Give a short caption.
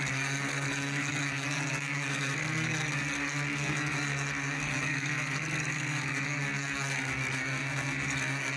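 Electric motors and propellers of a DIY 500-size quadcopter in flight, heard close from its onboard camera: a steady, loud buzzing hum with a faint hiss.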